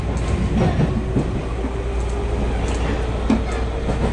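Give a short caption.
Tokyu Oimachi Line electric train pulling out of a station and gathering speed, heard from inside the car. A steady low rumble runs throughout.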